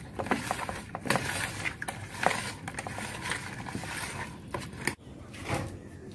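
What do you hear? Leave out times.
Hands rubbing and turning raw fish pieces coated in turmeric in a plastic bowl: wet squelching, slapping and scraping against the plastic, with many small clicks.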